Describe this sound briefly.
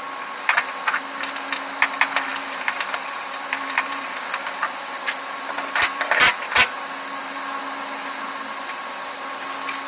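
Hand tools clinking and knocking on the metal underside of a van on a lift. The strikes come in scattered bursts.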